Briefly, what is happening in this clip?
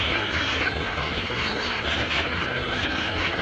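Dense chorus of bird calls: many short chirps and squeals overlapping, with a steady high trill running underneath.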